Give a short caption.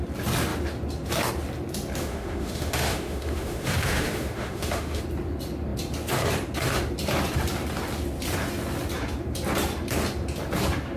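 Plastic-wrapped cardboard shipping box being cut and torn open by hand: irregular scrapes, rips and clicks of wrapping, tape and cardboard.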